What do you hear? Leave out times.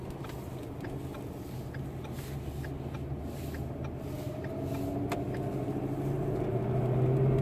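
Car engine running on the move, with a rubbing noise tied to engine speed that sounds like a fan rubbing or hitting something.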